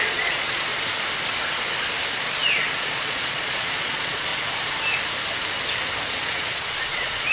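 Steady hiss of running water in a tropical glasshouse, with a few short, falling chirps from small birds, the clearest about a fifth of a second in, mid-way, and near the end.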